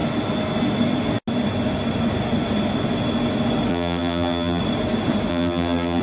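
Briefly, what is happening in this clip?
Steady electric fan hum with a thin high whine, like a kitchen extractor fan running, broken by a few light clicks of kitchen utensils.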